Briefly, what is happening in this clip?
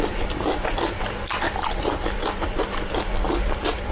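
Crunching bites and chewing of whole green peppers coated in chili flakes.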